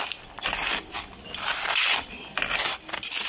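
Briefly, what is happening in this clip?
Metal trowel stirring and scraping a gritty bonsai substrate of soil, granulated brick, pumice and charcoal in a bowl.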